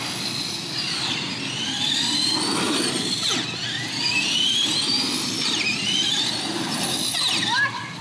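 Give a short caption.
Brushless electric motors of two Traxxas Stampede VXL RC monster trucks whining, the pitch rising and falling again and again as the trucks speed up and slow down, with a couple of sharp drops in pitch.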